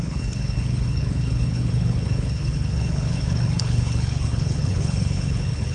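A low, steady rumble that swells slightly about one and a half seconds in, with faint steady high-pitched tones over it and one small click about three and a half seconds in.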